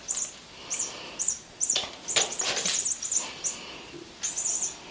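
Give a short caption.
A cat playing with small toys on carpet: quick, irregular rustling and flicking bursts as the toys are batted about.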